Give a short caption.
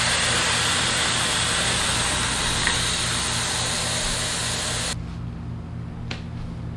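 Compressed air hissing out of a motorcycle rear tire through its valve stem as the tire is let down.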